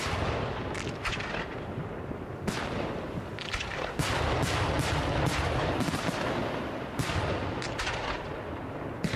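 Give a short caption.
Fireworks display: a rapid, continuous barrage of aerial shell bursts, bang after bang.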